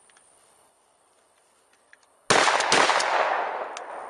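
A Remington Sportsman 12 pump-action shotgun fires one loud shot about two and a half seconds in, and its echo rolls away over about two seconds. Faint clicks of shells being handled come just before it.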